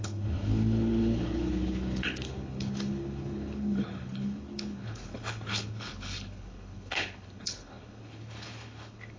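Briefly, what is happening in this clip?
Close-up, wet crackling and squelching of sauce-covered shrimp shells being peeled apart by hand, with sharp crackles and smacks scattered throughout.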